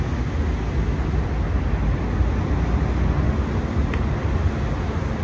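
Steady rain falling over a city park, mixed with a continuous low rumble of road traffic.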